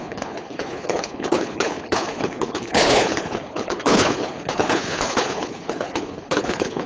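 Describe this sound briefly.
Fireworks going off without pause: many overlapping bangs and pops in quick, irregular succession, some much louder than others.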